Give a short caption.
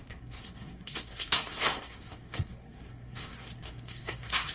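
Topps Chrome baseball card foil packs being torn open and crinkled by hand, one after another.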